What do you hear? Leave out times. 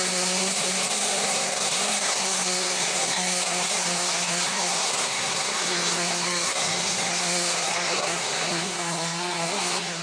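Modified diesel farm pulling tractor running flat out under full load as it drags a weight-transfer sled, with a steady high whistle over the engine.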